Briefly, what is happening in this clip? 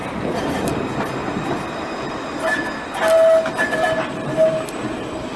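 Alstom Citadis tram passing close by at low speed, with a steady rumble of its running gear on the rails.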